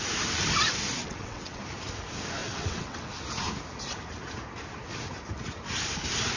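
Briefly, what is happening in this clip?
Canvas tent fabric and clothing rustling and brushing as the tent door is handled and someone climbs in, in uneven swells with a few light knocks.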